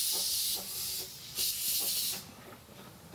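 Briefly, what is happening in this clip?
Small narrow-gauge Baguley 0-4-0T steam locomotive hissing loudly with escaping steam.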